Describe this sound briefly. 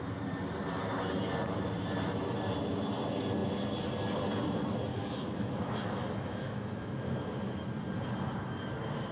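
Twin turbofan engines of an Airbus A330 airliner passing overhead.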